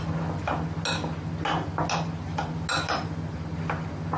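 Metal spoon clinking against a ceramic bowl while stirring yogurt raita: irregular sharp clinks, about two a second, with the soft scrape of the thick mixture between them.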